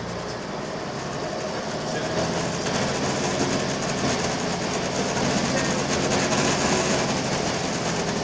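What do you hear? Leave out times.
Volvo B10BLE single-decker bus heard from inside the passenger saloon while under way: diesel engine and road rumble.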